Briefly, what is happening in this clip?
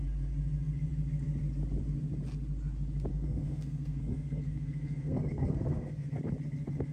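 A 5.3-litre LS V8 swapped into a 1949 Chevrolet 3100 pickup idling steadily just after being started, heard from inside the cab.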